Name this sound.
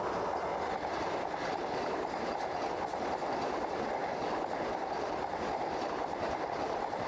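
train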